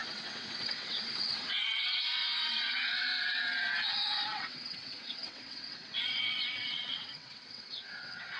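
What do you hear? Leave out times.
Recorded sheep and goat bleats played by the sound units of model railway livestock wagons.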